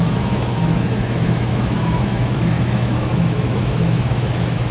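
A steady low mechanical hum with a faint regular pulsing in its upper tone, like a running engine or motor.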